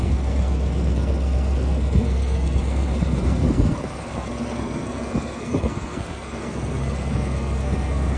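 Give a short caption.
A 1942 Ford truck's flathead V8 idling steadily, with irregular low rumbles over the engine sound.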